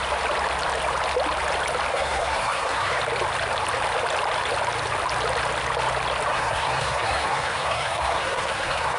中路坑溪, 埔里鎮桃米里 - Stream
Stream
Zoom H2n MS+XY
Nantou County, Puli Township, 投68鄉道73號, 5 June 2016